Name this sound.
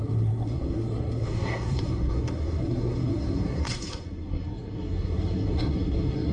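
airgun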